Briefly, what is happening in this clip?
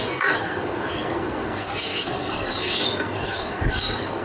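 Metal spoon stirring a flour coating batter in a steel bowl, with a few sharp clinks of the spoon against the bowl. Birds chirp on and off in the background.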